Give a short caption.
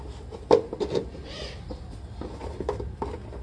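Scattered clicks and light taps of small plastic and metal parts being handled on a removed Yamaha XT225 headlight housing.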